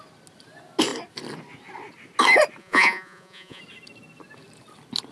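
A person coughing: two short coughs about half a second in, then two louder coughs close together around the middle, and a brief sharp click near the end.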